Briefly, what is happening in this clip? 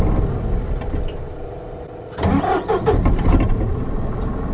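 Isuzu Erga city bus's 4HK1-TCS turbo-diesel four-cylinder, heard from inside the cabin. The engine note falls as the bus slows. After a brief lull it runs steadily at idle.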